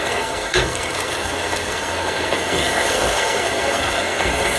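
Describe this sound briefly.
Ground beef, onions and red bell peppers sizzling in a metal pan while a wooden spoon stirs and scrapes through them.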